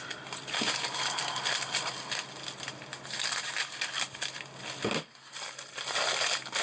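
Plastic shipping mailer crinkling as it is handled and cut open with scissors, with many small crackles and one sharp click about four and a half seconds in.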